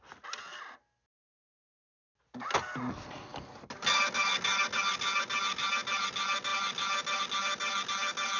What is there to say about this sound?
Sound effects > Other mechanisms, engines, machines
Epson TM-H6000II slip printer 0
The slip printer on an Epson TM-H6000II performing its self-test. The slip printer is a narrow dot-matrix printer similar to those on some receipt printers (particularly those intended for kitchen use) but designed to work on sheets of paper rather than rolls. At #0:00, power is switched on and the printer initializes itself. At #0:05, the printer receives one sheet and prints the current settings onto the sheet. Because the printer is printing a varied pattern of characters and spaces, the sound is irregular. At #0:16, the printer responds to the sheet of paper being removed from the mechanism. At #0:17, the printer is fed another sheet and prints a test pattern that has a character in every position, resulting in a much more uniform buzzing noise. At #0:40, the printer responds to the sheet of paper being removed from the mechanism. At #0:42, the printer is fed another sheet and continues printing its test pattern.